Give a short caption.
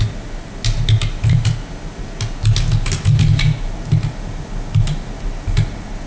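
Typing on a computer keyboard: irregular key clicks and taps.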